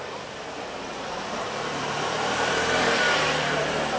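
A motor vehicle driving past on a narrow street. It grows louder to its closest point about three seconds in, then starts to fade.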